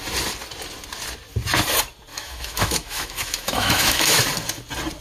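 Hands handling a pair of sneakers: rustling and rubbing against the shoes, with a few sharp knocks, the loudest about one and a half seconds in.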